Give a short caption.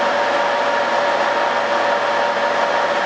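Metal lathe running steadily, a constant whine of several tones over mechanical noise, as it turns the outside of a rifle barrel's shank to prep it for thread cutting.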